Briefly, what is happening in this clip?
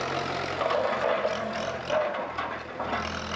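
Farm tractor's diesel engine running steadily as it tows a steel land roller across a field.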